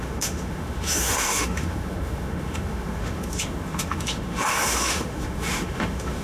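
Udon noodles being slurped and chewed: three short slurps, with small mouth clicks and chewing between them.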